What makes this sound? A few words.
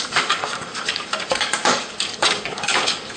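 parts tree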